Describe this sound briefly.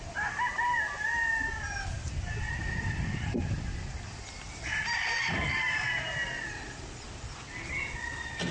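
Gamefowl roosters crowing one after another, about five crows.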